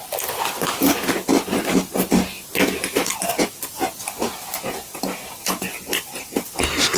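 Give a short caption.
Close-miked chewing and crunching of crisp chocolate cookies.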